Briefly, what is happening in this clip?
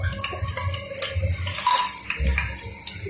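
Whole spices (bay leaves, cinnamon, cardamom, cloves) sizzling and crackling in hot oil in an aluminium pressure cooker, with many small sharp pops.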